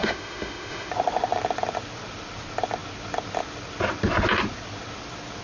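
Small clicks and taps of hand tools and battery parts being handled on a workbench: a quick patter of light ticks, a few scattered taps, then a louder short clatter a little past halfway.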